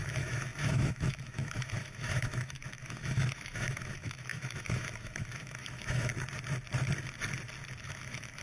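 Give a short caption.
Skis hissing through deep powder snow, swelling and fading irregularly with each turn, over a steady low rumble on the skier's own camera microphone.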